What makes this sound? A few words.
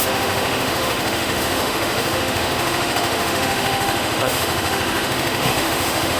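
gas burner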